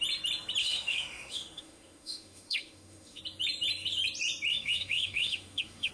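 Caged bulbul (kutilang) singing in a clear voice likened to a leafbird's: two quick stuttering runs of short high notes, separated by a single sharp falling note just under three seconds in.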